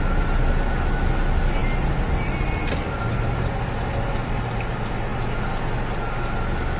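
Interior noise of a Honda car being driven: a steady low rumble of engine and road noise heard inside the cabin.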